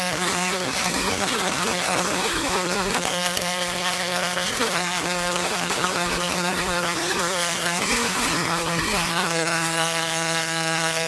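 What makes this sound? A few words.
electric motor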